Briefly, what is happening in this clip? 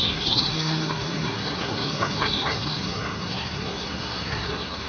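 Ducks calling.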